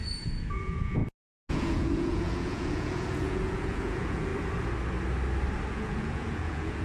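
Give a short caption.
A train running past on rails, with a steady rumble of wheels.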